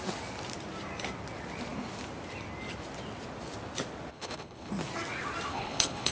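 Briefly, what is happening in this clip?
A hand trowel digging strawberry plants out of garden soil, scraping and crunching through earth and roots with scattered clicks. Two sharp clicks come late on.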